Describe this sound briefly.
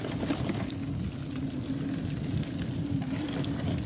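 2000 Klein Attitude Race mountain bike ridden over dirt singletrack: continuous tyre noise on the trail surface, with frequent knocks and rattles from the frame and chain as it rolls over rocks and roots.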